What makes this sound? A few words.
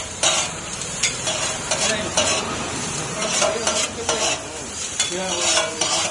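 spatula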